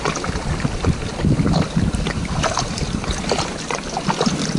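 Small scattered clicks and handling noises as a crankbait with treble hooks is tied onto fishing line, over a steady low rumble of wind and water around a kayak.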